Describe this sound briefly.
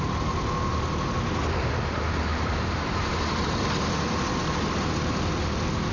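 Racing kart engine running hard at lap speed, its pitch slowly rising and falling as the kart speeds up on the straights and slows for corners.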